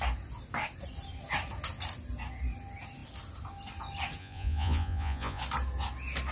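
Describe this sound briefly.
Small white spitz-type dog whining and yipping in short, high wavering calls as it begs on its hind legs for a bowl of food, among scattered light clicks.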